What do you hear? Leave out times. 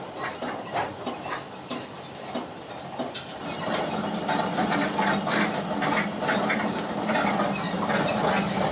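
Electric silage baler machine running, its motor and gearbox giving a steady hum under a continuous rattle from the conveyor and baling mechanism.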